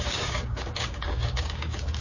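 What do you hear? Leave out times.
Scissors snipping through a magazine page, many short irregular cuts with paper rustling and crinkling between them.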